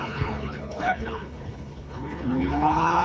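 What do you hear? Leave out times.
Spectators' voices by the pitch.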